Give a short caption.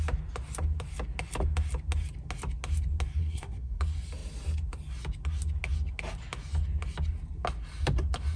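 Small plastic squeegee rubbing across a wet, soapy paint-protection film laid over a car's 12-inch touchscreen, in many short, irregular strokes that work the solution out from under the film. A steady low hum runs underneath.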